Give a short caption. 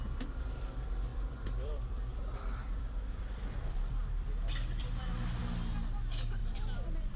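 Engine of a non-air-conditioned local bus running under way, a loud steady low rumble heard from inside the cabin.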